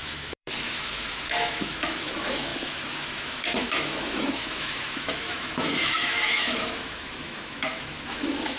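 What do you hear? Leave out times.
Metal spatula stirring and scraping chicken pieces around a stainless steel pot, with irregular clinks and scrapes against the pot, over a steady sizzle of the chicken frying.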